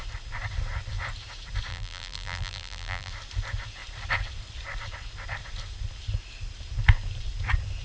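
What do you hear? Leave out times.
Welsh springer spaniel panting rapidly and steadily, over a low rumble of wind and movement on the microphone.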